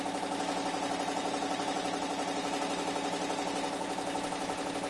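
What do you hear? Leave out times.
Barudan multi-needle commercial embroidery machine running steadily as it stitches a logo onto a cap held in its cap frame.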